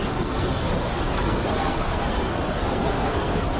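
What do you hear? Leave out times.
Running water trickling and splashing steadily, as a garden stream or fountain does.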